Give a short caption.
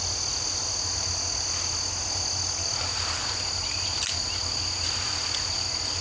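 Steady high drone of insects.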